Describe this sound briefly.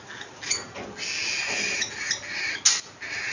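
A flock of cockatiels feeding at a plastic bowl: beaks pecking and clicking against the bowl and seed.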